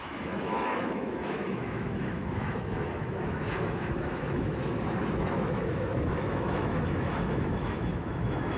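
Jet engines of a Boeing 737 airliner climbing out just after takeoff: a steady, loud rumble.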